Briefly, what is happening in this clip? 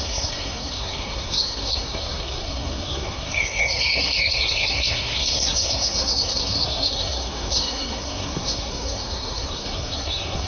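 Songbirds singing, several at once, in repeated bursts of quick trills and chirps, over a steady low background noise.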